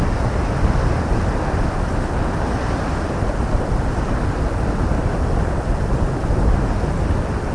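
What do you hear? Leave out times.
Wind buffeting the microphone as a steady low rumble.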